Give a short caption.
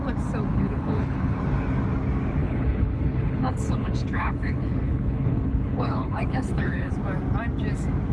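Steady road and engine rumble inside a van driving on a wet, slushy highway. Short, high, wavering voice-like sounds come and go over it throughout.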